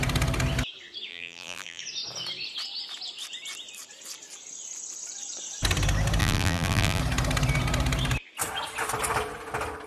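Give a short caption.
A tractor engine running at a steady pitch, cutting in and out abruptly several times, with birds chirping in the quieter stretches between.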